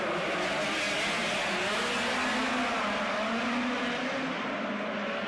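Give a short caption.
Two midget race car engines running hard around a dirt oval, their pitch rising and falling as they accelerate down the straights and ease off into the turns.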